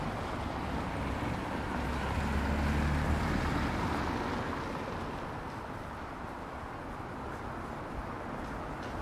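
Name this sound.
car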